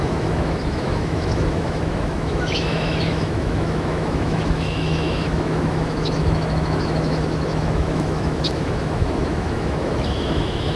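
Open-country outdoor ambience: a steady wind rumble with a low steady hum that fades out about three-quarters through, and short chirping bird calls three times.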